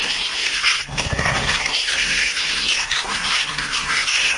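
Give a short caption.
Budgerigars chattering and warbling without a break, a busy stream of quick chirps and squawks, with a few short low thumps now and then.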